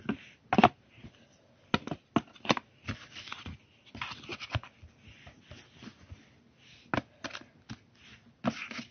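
Thick cardboard jigsaw puzzle pieces being handled and set down into their cardboard box: faint, irregular light taps and scrapes with some rustling.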